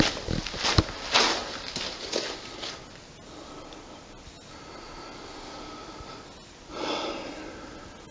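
Rustles and knocks of a handheld camera being moved about, then a quiet stretch, and a man's loud breath out through the nose about six and a half seconds in.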